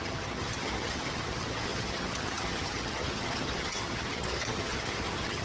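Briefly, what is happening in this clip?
A hand screwdriver driving small screws into a servo mounting piece: a few scattered sharp clicks and scrapes.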